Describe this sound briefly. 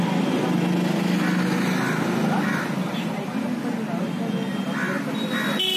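Street traffic rumbling, with short vehicle horn toots now and then and background voices.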